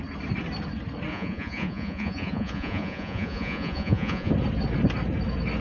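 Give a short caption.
Tata mini truck driving slowly over a rough, rutted dirt track, heard from inside the cab: the engine running low under a steady rumble, with the cargo body and cab rattling and creaking over the bumps.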